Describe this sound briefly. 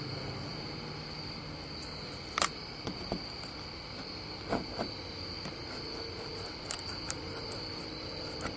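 Crickets trilling steadily at night, with scattered sharp clicks as a small blade tool works at a car window's decal.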